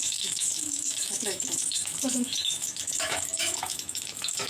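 Banana-leaf-wrapped fish frying in a little oil in a kadai: a steady sizzle full of small crackling pops.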